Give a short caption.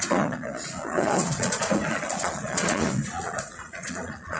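Bus cabin noise while creeping over a rough, partly unpaved road: the engine running under irregular rattles and knocks from the body and fittings as it bumps along.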